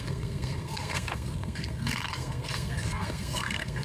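Scissors snipping through a thick stack of folded paper, with the paper rustling as it is handled. There are several short snips and a longer, louder cut about halfway through.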